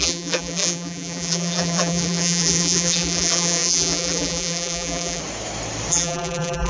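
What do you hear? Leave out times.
Steel ring spanner clinking and knocking against a truck's leaf-spring shackle nut and hanger as the nut is worked, a run of irregular sharp metallic clinks.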